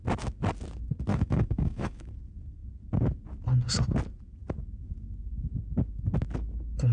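Close-up rubbing and scratching on a binaural ASMR microphone's ear, as in ear-cleaning ASMR: irregular short strokes, a few a second, with a brief lull about two seconds in.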